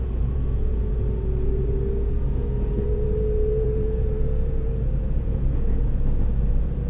Shetou Township, Changhua County - Train compartment
In a railway carriage, from Yongjing Station to Shetou Station